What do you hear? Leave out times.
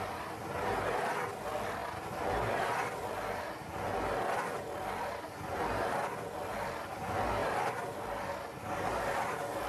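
Fingertips scratching in circles on the lid of a corrugated cardboard pizza box, a continuous dry scratching that swells and fades with each circle.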